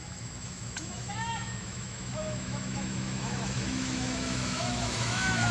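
Baby macaque giving several short, high cries that rise and fall in pitch, a few of them close together near the end. Under them runs a low steady hum.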